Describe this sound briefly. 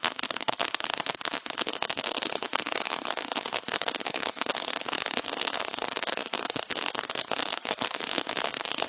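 Pyro Planet 'Chemistry 101' 200-gram fountain firework spraying: a steady hiss packed with dense crackling.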